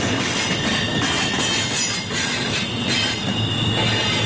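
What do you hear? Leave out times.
Double-stack intermodal container train rolling past, its steel wheels squealing against the rails as the cars take the sharp curve: a steady, high-pitched squeal over the constant rumble of the passing well cars.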